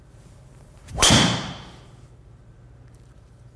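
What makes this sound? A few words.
golf driver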